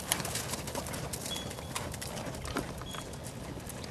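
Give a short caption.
A horse's hooves beating on sand arena footing as it works at canter, a running series of soft hoofbeats and knocks.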